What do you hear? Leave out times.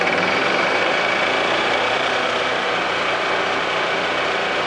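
Yamaha G29 golf cart's single-cylinder four-stroke gas engine running steadily at about 3,500 rpm, near the top speed its governor allows, with its drive clutch and belt spinning.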